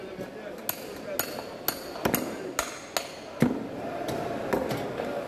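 A metal rod striking the spine of a large fish knife to drive the blade through a barracuda's backbone. There are about ten sharp, unevenly spaced metallic knocks, each with a brief ring.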